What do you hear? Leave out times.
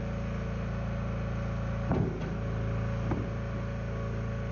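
Gas engine of a log splitter running at a steady speed, with a handful of sharp cracks and knocks over it.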